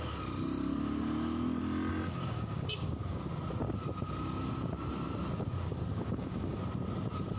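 Honda Verza 150's single-cylinder four-stroke engine running while the motorcycle is ridden through city traffic, with road and wind noise. A short click comes about three seconds in.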